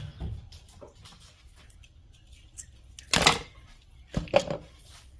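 A few brief rustles of paper and light knocks on a worktop. The loudest rustle comes about three and a half seconds in, followed by two lighter knocks about a second later.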